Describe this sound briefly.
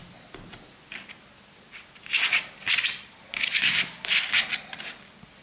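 Hands pressing and folding soft bread dough on a silicone pastry mat.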